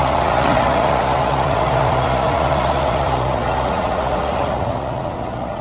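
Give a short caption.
Heavy tow truck's engine running hard under load as it pulls the steel trawler along, with a steady whine over the engine note.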